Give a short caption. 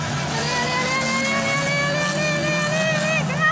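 Engines of several battered stock cars running hard on a dirt track.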